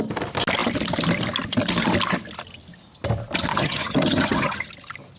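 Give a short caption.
Hands sloshing and splashing peeled green banana pieces in a steel basin of water, rinsing them to wash off the sap, in several bouts with short pauses between.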